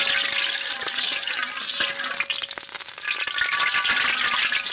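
Hot oil sizzling in a wok, with a few sharp clicks of a metal spatula against the pan.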